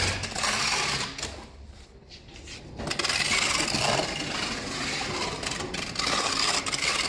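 Packing tape being pulled off a hand-held roll in long pulls and pressed onto cardboard boxes, with a lull about one and a half seconds in.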